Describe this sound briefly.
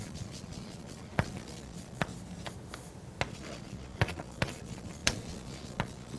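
Chalk writing on a blackboard: about a dozen sharp, irregular taps and short scratches as words are chalked onto the board.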